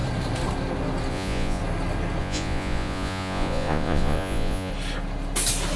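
Solaris Urbino III 12 Hybrid city bus running, heard from on board: a steady low hum with a few faint clicks and rattles.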